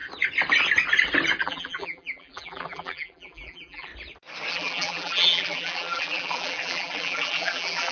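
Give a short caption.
Young Noiler chickens peeping and cheeping, many short high calls overlapping.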